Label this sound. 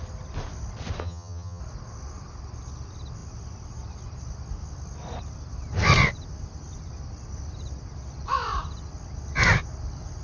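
crow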